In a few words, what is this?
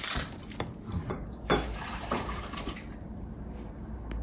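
scissors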